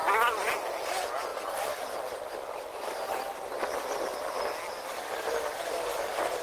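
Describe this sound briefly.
Small motorcycle engine running while riding, its pitch wavering with the throttle, mixed with wind noise and a few knocks from road bumps.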